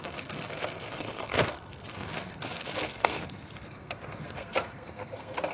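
Thin polythene bag crinkling as a car stereo is pulled out of it, with a sharp click about one and a half seconds in. Then a few light clicks and taps as the bare unit and its metal mounting sleeve are handled.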